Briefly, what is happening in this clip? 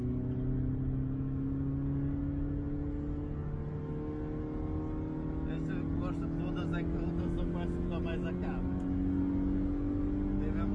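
1989 Honda Civic's 1.4-litre dual-carburettor four-cylinder engine heard at the exhaust.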